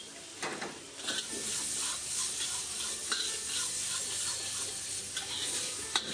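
Metal spatula and ladle scraping and clanking against a steel wok as rice and vegetables are stir-fried over a gas flame. Food sizzles steadily underneath. There are sharp clanks about half a second in and a quick run of them near the end.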